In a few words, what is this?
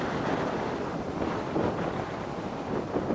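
wind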